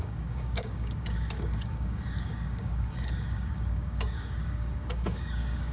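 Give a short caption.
A few sharp, scattered light clicks as a trip pin and its screw are handled and tightened onto the dial of a pool pump time clock, over a steady low rumble.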